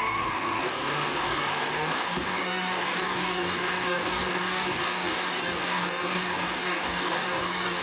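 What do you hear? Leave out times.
KitchenAid tilt-head stand mixer motor running, beating chocolate pudding mix into evaporated milk.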